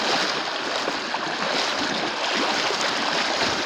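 Fast-flowing floodwater running with a strong current, a steady rushing.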